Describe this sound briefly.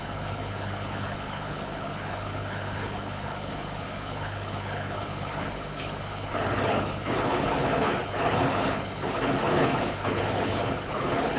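Electric wood lathe running with a steady hum.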